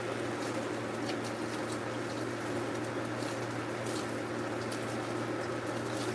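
Kitchen faucet running a steady stream into the sink while a frying pan is rinsed and scrubbed under it, with a few faint scrapes. A low steady hum sits underneath.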